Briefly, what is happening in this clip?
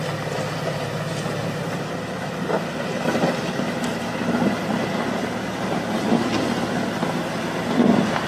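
Bobcat skid-steer loader's diesel engine running steadily under load while its grader attachment spreads and levels gravel, with a faint steady whine.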